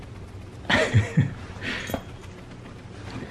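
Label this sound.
dog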